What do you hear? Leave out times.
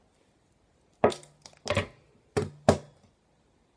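A NuMe Silhouette flat iron being handled.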